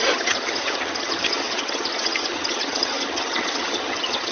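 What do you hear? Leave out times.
Steady, faint rush of a stream, with a few small clicks over it.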